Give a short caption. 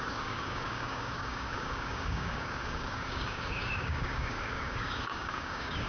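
Steady rush of a river current flowing over a rocky bed.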